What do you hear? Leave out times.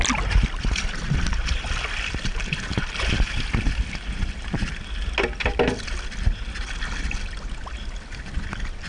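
Seawater sloshing and splashing around a camera held at the surface against a boat's hull, with scattered small knocks.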